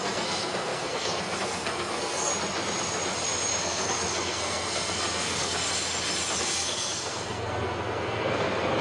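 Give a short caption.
A train running past, a continuous loud rumble and rattle of wheels on rails for the whole stretch.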